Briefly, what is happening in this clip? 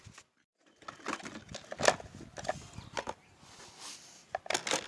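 A plastic toy truck being unscrewed and taken apart by hand: scattered clicks of a screwdriver in the screws, with clusters of hard plastic parts knocking and clacking together as the body is lifted off and handled.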